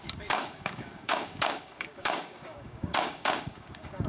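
A string of semi-automatic pistol shots, about seven sharp reports at uneven spacing, between a third of a second and about a second apart.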